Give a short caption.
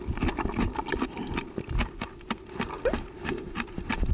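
Close-miked wet chewing and crunching of fresh produce, a quick run of small crackles and clicks.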